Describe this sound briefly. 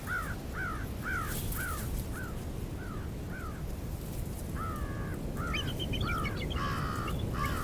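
Bald eagles calling: groups of thin, high, quickly repeated chittering notes, broken by short pauses and coming again and again. A steady low rumble of wind lies underneath.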